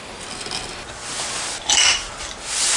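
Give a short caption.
Tools and a wooden jig being handled.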